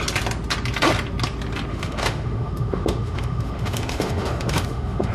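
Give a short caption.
Irregular clicking and crinkling as a seasoning packet is cut open with a knife and shaken out over a pot of chili.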